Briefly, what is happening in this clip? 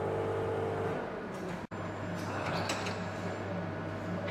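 Steady low hum of an indoor room.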